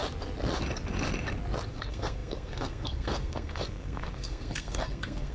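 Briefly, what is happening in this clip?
Close-up mouth sounds of chewing meatballs (bakso): a dense run of short, irregular clicks and smacks.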